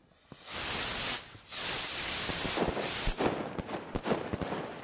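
Xplode XP2216 rocket store firing its rockets off the rack: two loud rushing whooshes of launching rockets about a second in and from about two seconds, then a fading run of sharp cracks and pops as the rockets burst overhead.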